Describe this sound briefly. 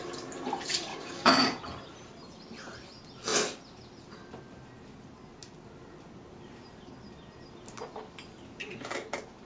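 Small hard objects being handled and set down: scattered clinks, taps and knocks, a few of them sharp, over a low steady background.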